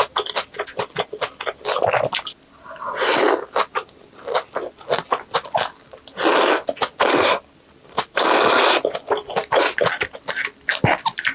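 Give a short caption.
Close-up eating of icy mulhoe (raw-fish soup) with somen noodles.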